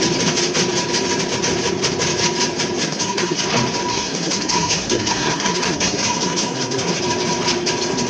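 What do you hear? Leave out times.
Electric ice block crusher machine running: a steady motor hum with a constant fast rattle, unchanging throughout.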